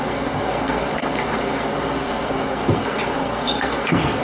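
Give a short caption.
A few scattered light clicks and taps over a steady low room hum.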